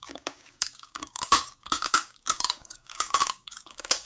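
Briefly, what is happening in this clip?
Close-miked wet chewing, crunching and biting of soy-sauce-marinated raw crab, with many small cracks and clicks as the shell and legs are bitten and sucked.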